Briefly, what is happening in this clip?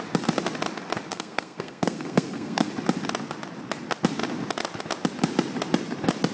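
Aerial fireworks display: a dense, continuous barrage of bangs and crackling from bursting shells.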